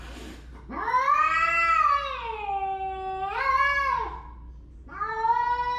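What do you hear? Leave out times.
A cat's drawn-out territorial yowls (caterwauling) at a rival cat: two short hissing bursts.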